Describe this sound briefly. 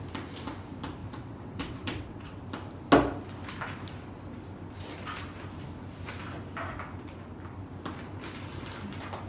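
Chalk writing on a blackboard: irregular taps and short scratches.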